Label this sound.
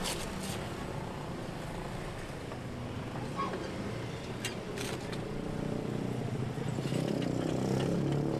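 motorcycle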